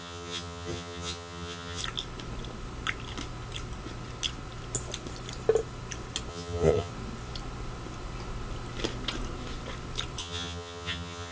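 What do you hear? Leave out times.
A person chewing food close to the microphone: faint mouth clicks throughout.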